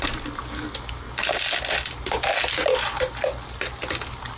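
Metal spoon stirring elbow macaroni into sauce in a pot, clinking and scraping against the pot, as the last noodles drop in from a plastic measuring jug. A run of short clicks and knocks, with a longer scraping rush about one and a half seconds in.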